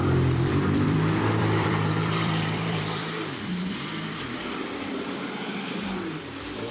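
Jet ski engine revving hard as the craft accelerates away across the water, with the rush of spray from its jet. The pitch holds high, drops for a moment about three and a half seconds in, and climbs again near the end.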